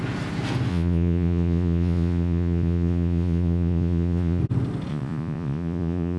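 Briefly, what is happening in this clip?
An engine running steadily at idle, a low hum throughout that steps up and down in level a few times. Scattered knocks and rustles come from the drum sander and its rope being handled.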